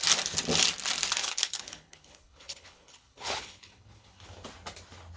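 Clear plastic bag crinkling and rustling as it is handled for about two seconds, then a lull and one short rustle a second and a half later.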